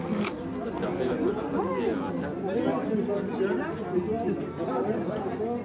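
Indistinct chatter of a small group of people talking over one another, with a sharp click about half a second in.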